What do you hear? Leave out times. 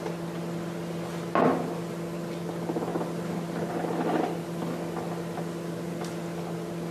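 Steady low electrical hum in a quiet room.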